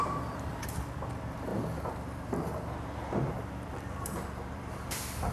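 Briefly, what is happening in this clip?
Metal clicking and knocking as a steel handle works the rear ratchet tensioner of a conestoga rolling-tarp system, tightening the tarp.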